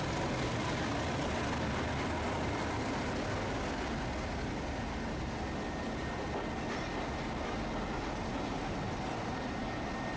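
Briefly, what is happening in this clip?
Diesel train running past on the line: a loud, steady mix of engine and wheel-on-rail noise.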